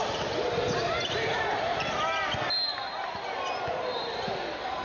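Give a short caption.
Live basketball game in a gym: many voices chattering and calling out, a basketball bouncing on the hardwood floor, and several short high squeaks of sneakers on the court.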